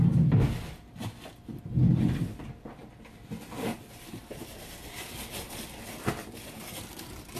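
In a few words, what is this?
plastic glove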